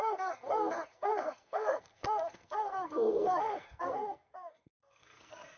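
Coonhound barking in a rapid string of short bawls, about two to three a second, which stops about four and a half seconds in.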